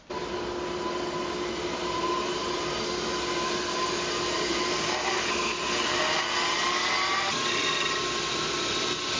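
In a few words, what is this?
bandsaw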